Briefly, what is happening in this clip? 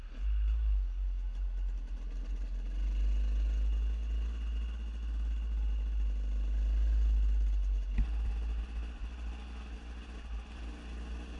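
KTM 250 EXC two-stroke enduro motorcycle being ridden on a dirt trail, its engine note rising and falling with the throttle, under a heavy low wind rumble on the microphone. One sharp knock late on.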